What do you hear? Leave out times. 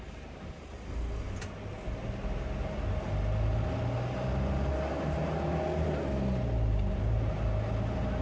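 Motor vehicle engine running while under way, loud and steady.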